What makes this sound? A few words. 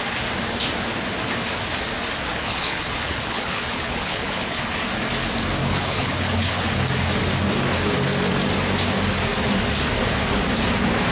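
thunderstorm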